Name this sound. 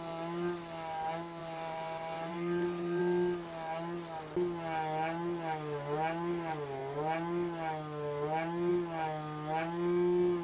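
bench grinder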